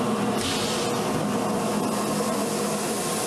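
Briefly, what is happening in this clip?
Amada Brevis laser cutting machine running a cutting program: a steady machine hum with several held tones, broken by bursts of hissing that start and stop several times as the head cuts holes in the sheet-metal box.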